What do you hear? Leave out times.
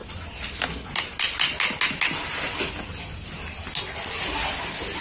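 Screwdriver clicking against the rear of an electric angle grinder's motor housing as the housing is opened.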